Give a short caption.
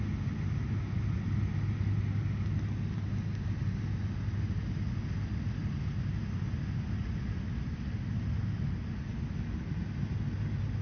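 Cabin drone of a Fokker 50's twin turboprop engines and propellers in flight on approach, heard from inside the passenger cabin: a steady deep hum with one strong low tone over rushing airflow.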